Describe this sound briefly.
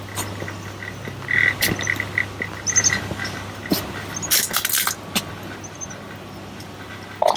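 Small birds chirping, short high notes scattered throughout.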